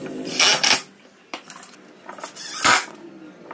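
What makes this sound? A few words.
cordless drill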